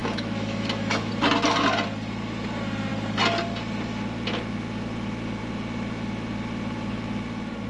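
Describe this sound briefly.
Kubota BX23S tractor's three-cylinder diesel engine running steadily while its backhoe digs at a large rock.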